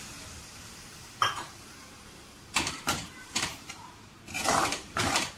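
A fading sizzle from water added to hot masala in a metal kadai. Then a perforated metal skimmer ladle scrapes and knocks against the pan in separate strokes as the masala is stirred, busiest near the end.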